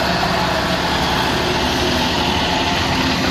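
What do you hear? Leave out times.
John Deere 6215R tractor's six-cylinder diesel engine running steadily under load as it pulls a Kverneland reversible plough through stubble. It grows louder as the tractor comes closer.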